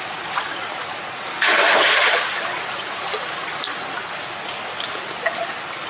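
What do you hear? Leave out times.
Water splashing and lapping as monkeys move and swim in a shallow pool.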